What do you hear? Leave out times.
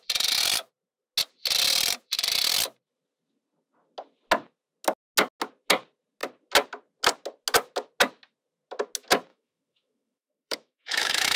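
Small neodymium magnetic balls clicking and clattering as strips of them are snapped onto a block built of the same balls.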